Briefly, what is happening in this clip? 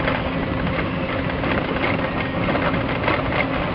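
Electric scooter running steadily, its motor giving a steady hum while the wheels rattle and tick over wooden boardwalk planks.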